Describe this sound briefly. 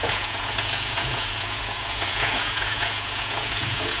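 Sliced peppers, courgette, carrot and mushrooms sizzling steadily as they stir-fry in a hot wok.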